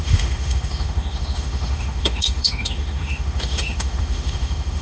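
Baby monkey squeaking: two short, sharp, high squeaks a quarter second apart about two and a half seconds in, with fainter short chirps around them.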